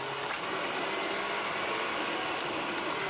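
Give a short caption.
A car driving on a paved road, heard from inside the cabin: steady engine and tyre noise.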